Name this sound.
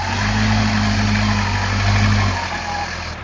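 backhoe engine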